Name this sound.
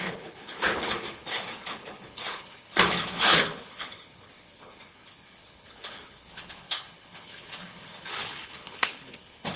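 power drill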